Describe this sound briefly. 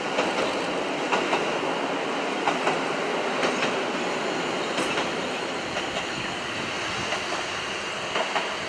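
KiHa 40 diesel railcar running at a distance over a steel girder bridge: a steady rumble with scattered clicks and knocks from the wheels.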